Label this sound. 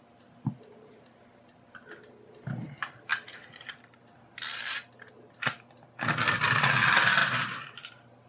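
wind-up toy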